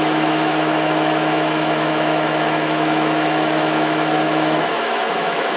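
Denford Orac CNC lathe running, its spindle motor giving a steady whirring hum, with a steady whine from the axis drive as the carriage feeds slowly along the bed. The whine stops about four and a half seconds in, when the program steps to its next move.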